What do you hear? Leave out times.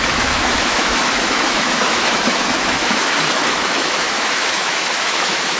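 Creek water rushing and flowing steadily.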